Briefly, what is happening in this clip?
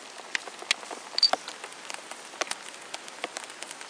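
Wood campfire crackling: irregular small pops and ticks over a faint hiss.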